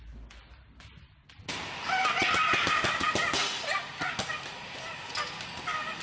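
Heavy punching bag being kicked: a quick run of sharp smacks over a busy, noisy background, with high-pitched calls mixed in. It starts suddenly after about a second and a half of near quiet.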